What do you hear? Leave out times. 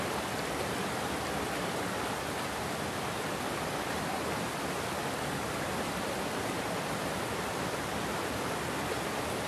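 Water pouring over a low concrete weir into churning whitewater below: a steady, unbroken rush.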